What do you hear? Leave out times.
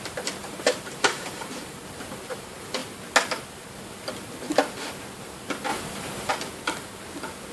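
Irregular light clicks and taps of a plastic hook tool against the pegs of a clear plastic rubber-band loom, with the bands snapping as they are looped forward peg by peg.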